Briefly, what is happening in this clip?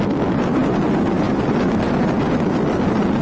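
Loud, steady wind rush on the microphone of a camera riding on a moving road vehicle, mixed with road noise.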